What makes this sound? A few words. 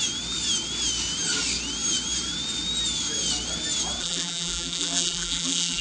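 dental drill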